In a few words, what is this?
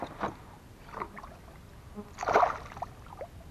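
fish splashing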